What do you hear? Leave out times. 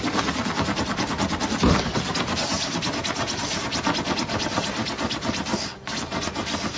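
Small fluffy dog howling: long high calls that slide downward in pitch, three of them.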